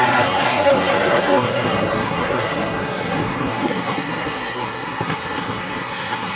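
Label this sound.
freight train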